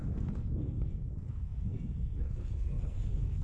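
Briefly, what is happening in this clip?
Wind buffeting the microphone in a loud, uneven low rumble, with faint voices of people talking in the background.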